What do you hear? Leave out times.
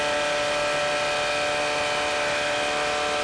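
Portable fire pump engine revving up and down unevenly.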